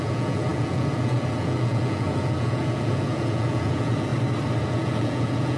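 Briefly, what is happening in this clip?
Steady low hum of a ventilation fan running without change.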